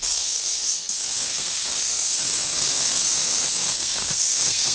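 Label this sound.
air blow gun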